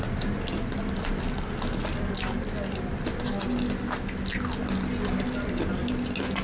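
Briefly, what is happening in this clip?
Close-miked chewing of KFC fried food: many small irregular crunches and wet mouth clicks.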